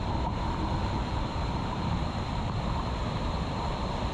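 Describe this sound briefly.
Loud, steady rush of a monsoon-swollen waterfall and its stream in full flow, with rain falling.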